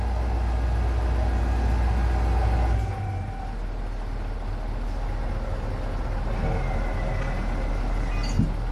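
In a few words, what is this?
machinery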